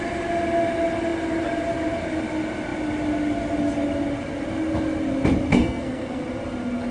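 Interior running sound of a Hankyu 6300 series electric train: rumble from the wheels, with traction motor and gear whine slowly falling in pitch as the train slows. About five seconds in, a quick double clack as the wheels pass over a rail joint.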